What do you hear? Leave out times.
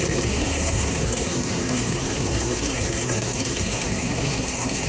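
Top-loading washing machine filling, water pouring into the drum onto the clothes.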